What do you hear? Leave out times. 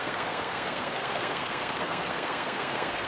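Steady, even rush of a stream's running water.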